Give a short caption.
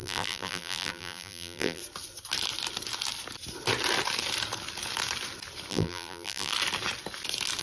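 Cornstarch being squeezed and kneaded by hand, the powder squeaking and crunching.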